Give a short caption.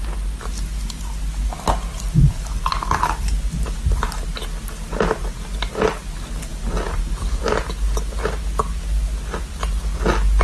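A chunk of chalk being bitten and chewed close up: a dense, irregular run of small crisp crunches, with a louder bite now and then.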